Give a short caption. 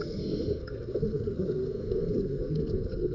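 Underwater ambience picked up by a camera: a steady low rumble of boat engines carried through the water.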